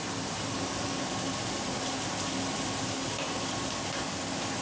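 Shredded pork and vegetables sizzling steadily in a wok as they are stir-fried with a wooden spatula, with two sharp knocks about three and a half and four seconds in.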